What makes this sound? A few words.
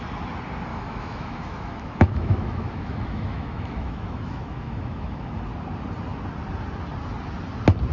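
fireworks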